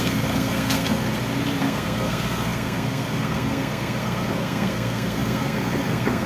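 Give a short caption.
Volvo EC210 excavator's diesel engine running steadily under load while its bucket digs roots and brush out of the slope.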